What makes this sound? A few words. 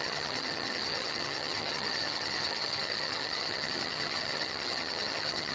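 crickets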